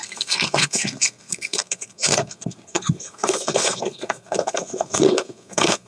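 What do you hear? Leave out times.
Trading cards and their cardboard box being handled: an irregular run of light clicks, taps and rustles.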